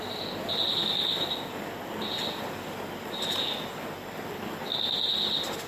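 Insect chirping in short high trills, five of them, the longest about a second, over faint room noise.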